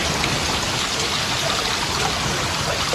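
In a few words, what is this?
creek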